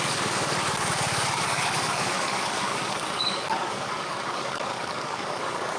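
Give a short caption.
Road traffic: several motor vehicles driving past one after another, each swelling up and fading away.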